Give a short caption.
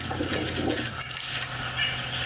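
Scratching, clicking and rattling as a squirrel grabs a fake nut with a camera hidden inside and carries it off, heard on a wildlife documentary's soundtrack.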